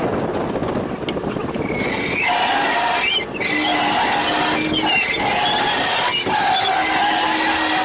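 Hoisting gear on a small trawler, a wire running through an overhead pulley block, lifting the trawl net under load. A high mechanical squeal sets in about two seconds in and holds with brief breaks, over a steady rush of boat engine and water.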